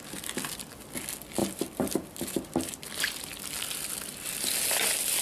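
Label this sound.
plastic wrap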